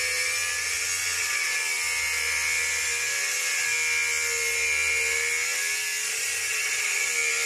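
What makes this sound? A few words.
angle grinder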